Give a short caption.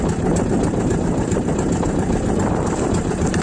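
Engine of a small outrigger fishing boat running steadily, a rapid, even beat with no change in speed.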